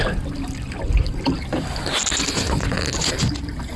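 Water trickling and lapping along the hull of a wooden Mirror dinghy under sail, with a short burst of clicking knocks about two seconds in.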